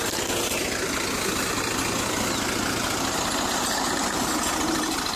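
Farm tractor's diesel engine running steadily as it pulls a tine cultivator through a cotton field, a little louder from about three and a half seconds in.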